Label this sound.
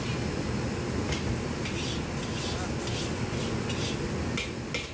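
wok and ladle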